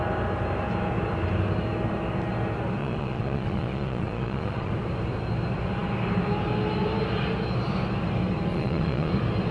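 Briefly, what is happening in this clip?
Twin Williams FJ44 turbofan engines of a Cessna CitationJet CJ1+ running at low power as the jet rolls out along the runway after landing.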